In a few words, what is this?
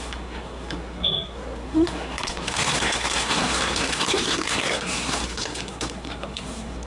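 snack bag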